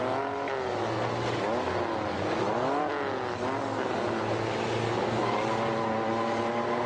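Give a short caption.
Mini-truck engines revving hard, their pitch rising and falling again and again as the throttles are worked, with tyres spinning.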